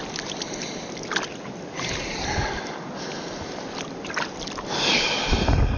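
Hands sloshing and rubbing in shallow river water, being rinsed, with small splashes and drips throughout and louder splashing about five seconds in.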